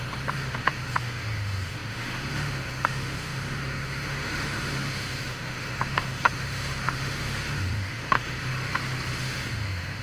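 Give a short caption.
ATV engine running at low trail speed, its pitch dipping now and then as the throttle eases off. Sharp clicks and knocks are scattered throughout as the quad rides over a rutted dirt trail.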